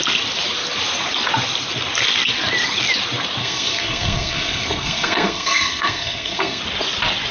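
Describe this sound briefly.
A cheburek deep-frying in hot oil in a cast-iron kazan: faint sizzling with scattered crackles and pops.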